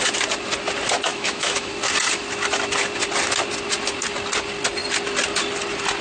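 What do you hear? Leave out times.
Plastic toy vehicles clicking and clacking against each other as they are handled in a basket.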